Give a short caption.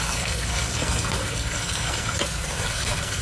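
Talinum greens (rau sâm đất) stir-frying in a skillet over a gas burner, sizzling and bubbling steadily in the plentiful juice they give off, with several sharp clicks of wooden chopsticks against the pan.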